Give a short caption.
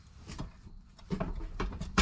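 Metal knocks and clunks as a manual transmission is worked down onto a scissor transmission jack.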